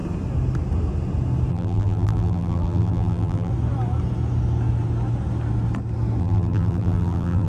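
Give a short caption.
Cabin noise of a Boeing 777-300ER jet airliner moving on the ground before takeoff: a steady low rumble from the engines and rolling gear.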